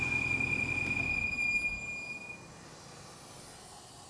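A 2014 Bentley Continental GT engine running with a loud, steady, shrill whistle; the engine rumble and then the whistle die away about two seconds in. The whistle is excessive crankcase vacuum pulling air past the engine's oil seals, like a reed on a clarinet: a crankcase ventilation (PCV) fault.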